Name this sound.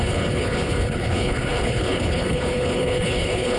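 RC plane motor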